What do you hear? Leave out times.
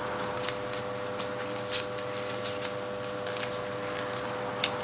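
Folded white paper being pinched and creased by fingers: faint rustling with scattered small crackles and clicks, a few sharper ones now and then.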